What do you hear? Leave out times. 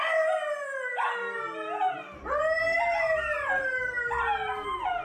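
A yellow Labrador and a brown poodle howling together with a man howling along.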